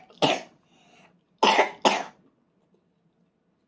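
A toddler coughing into her hand while eating: four coughs in two pairs, the sign of food or drink going down the wrong way.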